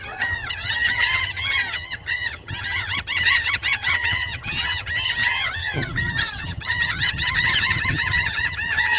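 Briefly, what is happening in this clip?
A flock of laughing gulls calling, many short arched notes overlapping in a dense, continuous chorus.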